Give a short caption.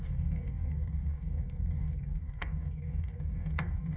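Steady wind buffeting on the microphone and tyre rumble of a camera riding along a paved bike path.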